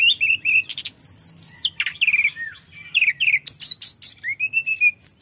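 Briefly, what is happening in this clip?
Male hill blue flycatcher (tledekan gunung) singing vigorously in long continuous runs: fast strings of high whistled notes, rapid trills and sliding phrases.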